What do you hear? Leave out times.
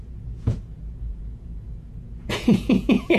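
A man laughing.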